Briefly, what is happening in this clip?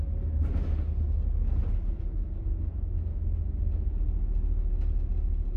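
On board a Volvo B7TL double-decker bus under way: its diesel engine and driveline give a steady low rumble.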